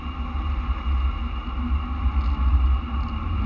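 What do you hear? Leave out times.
Jeep Wrangler JK driving slowly along a rutted dirt trail.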